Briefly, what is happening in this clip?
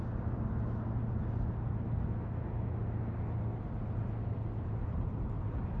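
A steady low, motor-like hum under an even wash of noise.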